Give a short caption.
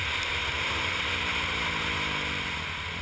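2002 Honda CRF450R's single-cylinder four-stroke engine revving hard and shifting up through the gears, its pitch repeatedly climbing and dropping back.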